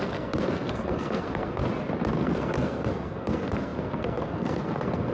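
Many fireworks going off at once: a dense, unbroken stream of overlapping bangs and crackles, several a second.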